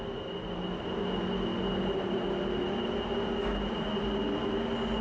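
Disney Skyliner gondola station machinery, the bull wheel and the engine driving it, running with a steady mechanical hum and a thin high whine above it. It grows slightly louder and is heard from inside a cabin passing through the station.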